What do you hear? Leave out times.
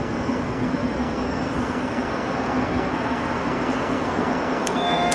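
Rubber-tyred Montreal Metro train running through the station.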